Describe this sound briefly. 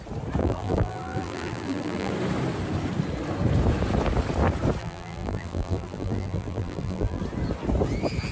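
Small speedboat under way on choppy water.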